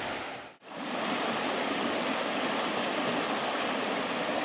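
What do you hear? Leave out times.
Rushing stream water running over rocks, a steady noise.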